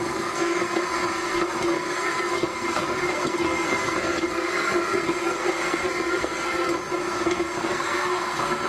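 An electric kitchen mixing appliance running steadily: a constant motor hum with a whirring rush over it.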